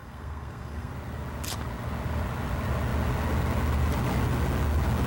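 A low rumble that grows steadily louder, with a single sharp click about one and a half seconds in.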